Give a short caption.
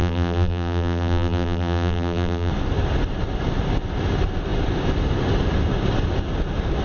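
McLaren 12C's twin-turbocharged V8 heard from inside the cabin at racing speed, under dense tyre and road noise.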